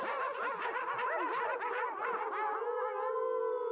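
A chorus of many overlapping animal cries, each rising and falling in pitch. Near the end they thin out into one long howl that slides down.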